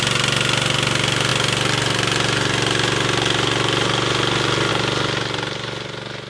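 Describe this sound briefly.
Walk-behind power trowel's engine running steadily while its spinning blades finish a fresh concrete slab.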